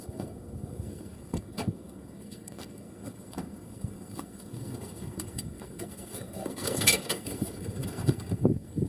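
Light metallic clinks and rattles of loose bolts and metal parts being handled, with a louder clatter about seven seconds in, over a steady low background rumble.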